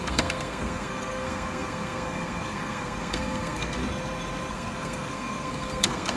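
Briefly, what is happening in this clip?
HP LaserJet CP1025nw colour laser printer running a print job, a steady hum with a faint whine, printing its supplies status report.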